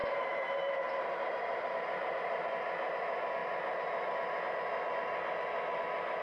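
MTH Premier O-scale Norfolk Southern SD50 model locomotive running on the layout, its Proto-Sound 3.0 speaker playing a steady EMD diesel engine sound.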